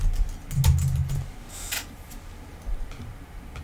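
Computer keyboard typing: a handful of scattered keystrokes, thinning out in the second half.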